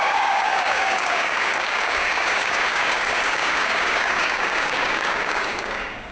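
Audience applauding in a theatre, a dense patter of many hands that dies away about six seconds in.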